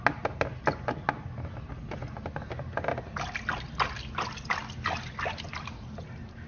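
A hand splashing and slapping water in a shallow plastic tub: a run of separate sharp splashes, then busier splashing from about three to five and a half seconds in.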